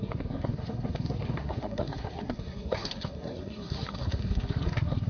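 A small engine running with a fast, even beat, getting louder about three and a half seconds in.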